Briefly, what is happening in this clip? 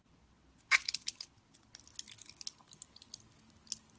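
Scissors snipping into rubber stress balls and their goo filling being squeezed out into a bowl.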